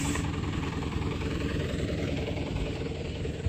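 Dump truck's diesel engine idling with a steady, pulsing rumble. A short hiss sounds at the very start.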